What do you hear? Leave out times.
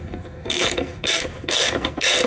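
Socket ratchet clicking in short back-and-forth strokes as it loosens a motorcycle's rear torque link bolt, a wrench holding the other side.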